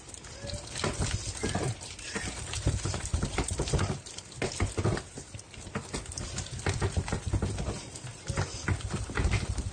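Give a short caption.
Wooden spatula stirring thick choux dough in a stainless steel saucepan as an egg is worked in: irregular scrapes, taps and wet squelches of the sticky paste against the pan.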